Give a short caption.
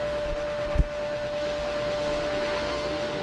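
Boeing 737 jet engines at takeoff thrust: a steady rumble with one high whine held at a single pitch, while low gusts of wind buffet the microphone now and then.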